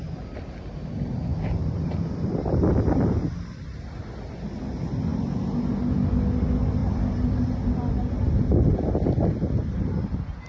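Wind buffeting the microphone in gusts, rising to loud rumbling surges about three seconds in and again near the end, over a steady low hum.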